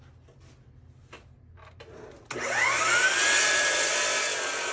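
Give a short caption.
A few light knocks and taps.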